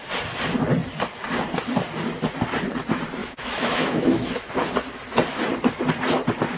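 Rubber-gloved hands squeezing and kneading a soaked sponge in a tub of thick Pine-Sol Lemon and Pinalen cleaner suds: wet squishing and crackling of the lather in quick, irregular squelches.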